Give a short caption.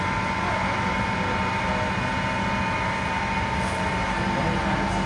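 Inside a C151 MRT train car: a steady hum from the train's equipment, broken by a few knocks.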